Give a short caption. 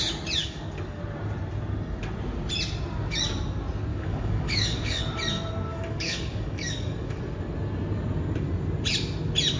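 A parrot calling in short, shrill squawks, in bursts of two to four.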